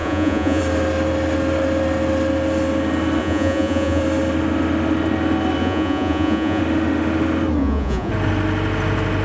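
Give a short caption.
John Deere 317 skid steer loader's diesel engine running steadily at high throttle, heard from the operator's seat.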